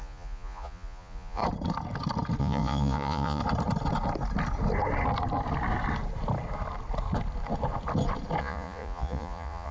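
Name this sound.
water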